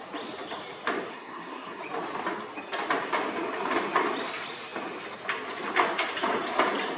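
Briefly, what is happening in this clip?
Insects droning steadily at a high pitch.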